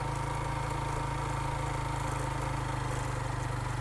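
Motorcycle engine running steadily while riding at an even speed.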